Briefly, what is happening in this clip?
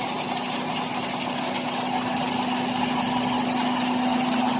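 Cheese-ball extrusion line machinery running.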